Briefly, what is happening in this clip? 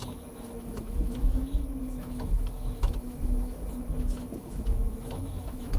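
Timber truck's loader crane working with pulpwood: a steady hydraulic whine that rises slightly in pitch now and then, with scattered knocks and heavy clunks of logs.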